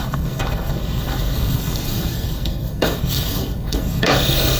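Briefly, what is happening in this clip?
Paper cover sheet being laid back over a diamond painting canvas and smoothed by hand: rustling and rubbing of the sheet.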